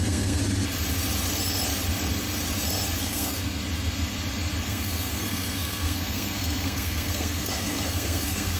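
Shoe finishing machine running with a steady motor hum while a leather boot is held against its spinning sanding wheel, the abrasive rasping against the leather.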